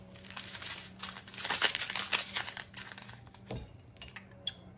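A small plastic bag of diamond-painting drills crinkling and rustling, with fine clicks of the tiny resin drills inside. The rustling is busiest in the first three seconds, then gives way to a few scattered clicks.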